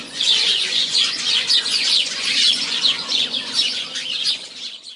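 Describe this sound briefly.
Many small birds chirping rapidly and continuously in a dense chorus.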